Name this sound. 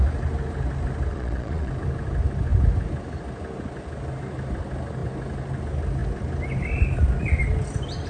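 car engine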